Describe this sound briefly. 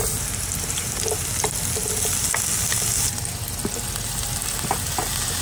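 Food sizzling in a frying pan.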